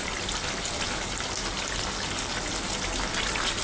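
Thick mustard fish curry bubbling and sizzling in a pan as it cooks down: a faint, steady crackle of small pops.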